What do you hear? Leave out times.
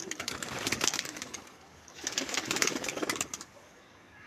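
Domestic pigeons moving about in a flock, cooing and fluttering, with two stretches of rapid clicking and rustling of wings and feet.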